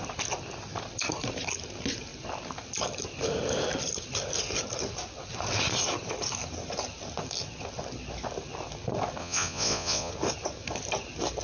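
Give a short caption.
A person chewing and biting mouthfuls of chicken curry and rice eaten by hand, close to the microphone: an irregular stream of short mouth clicks and smacks, with a few louder ones.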